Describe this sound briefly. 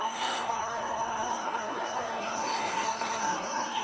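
GBRf Class 66 diesel locomotive 66714, with its EMD two-stroke engine, running slowly past at the head of a scrap freight train.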